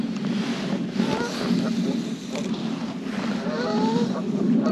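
Geese calling, several overlapping honks from about one and a half seconds in, over a steady low drone.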